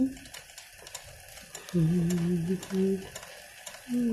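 Sewing machine stitching freehand machine embroidery, running in short bursts of under a second with pauses between as the fabric is guided under the needle.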